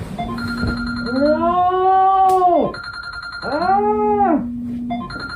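A phone alarm ringing in repeated bursts of one steady tone, broken twice by a person's long whining groan that rises and falls in pitch.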